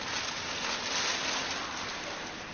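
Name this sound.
plastic bag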